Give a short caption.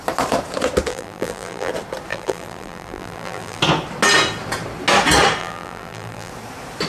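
Kitchen handling sounds: light clicks and knocks.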